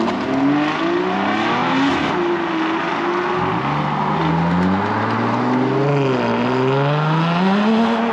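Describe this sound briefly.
A car engine revving hard as the car pulls away, its pitch rising and falling repeatedly.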